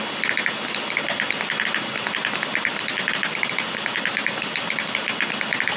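Rapid, uneven series of short clicks, several a second, as the cursor is stepped key by key across an on-screen keyboard with a remote control to type a search.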